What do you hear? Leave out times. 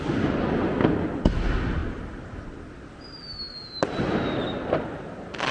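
Aerial fireworks display.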